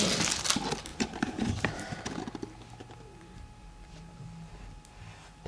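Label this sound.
handling noise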